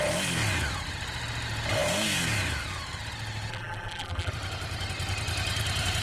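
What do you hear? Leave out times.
Ducati GT1000's air-cooled L-twin running on its stock exhaust, idling steadily.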